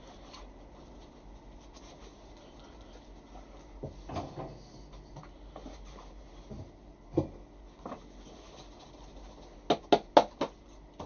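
Hands cleaning fluff out of a Hoover vented tumble dryer's lint filter: faint rustling and a few soft knocks, then, about nine and a half seconds in, a quick run of sharp clicks and taps, several a second, lasting a few seconds.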